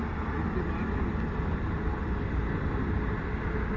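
Steady road and wind noise of a car driving along, heard from inside the cabin: a continuous low rumble with a hiss above it.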